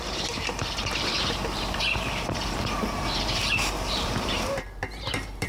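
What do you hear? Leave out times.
Birds chirping, with light clinks and scrapes of metal kitchenware.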